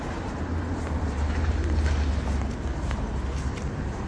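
City street traffic: a car passing close, its low engine and tyre rumble swelling and fading in the middle of the stretch.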